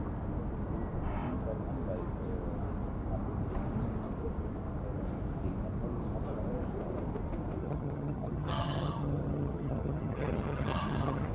a group of Egyptian geese getting excited about the recordist, complaining from the distance
(Sony PCM D50)
1 August, ~22:00